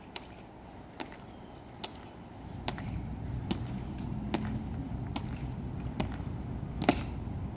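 Soldiers' hard-soled, metal-tapped dress shoes striking a stone plaza in slow, even marching steps: a sharp click a little under a second apart. From about two and a half seconds in, a low rumble rises beneath the steps.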